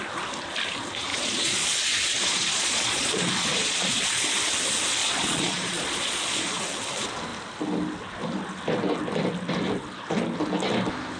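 Thin sauce in a frying pan giving a watery hiss for the first half, then a wooden spatula stirring and scraping through it in short, irregular strokes.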